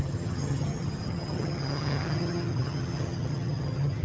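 Caltrain bilevel passenger cars rolling past close by, over a steady low drone from the MP36PH-3C diesel locomotive pushing at the rear, growing louder as it nears. A thin high whine runs over it.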